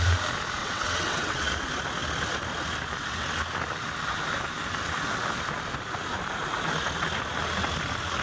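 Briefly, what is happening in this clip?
Steady rush of wind and road noise from a moving motorcycle.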